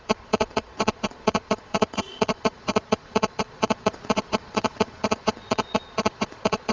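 A fast, fairly regular train of sharp, loud clicks, about five a second, that stops suddenly near the end.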